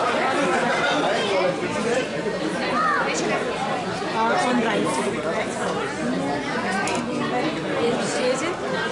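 Many people talking at once in a crowded room, an indistinct chatter of overlapping voices with no one voice standing out, and a few short clinks now and then.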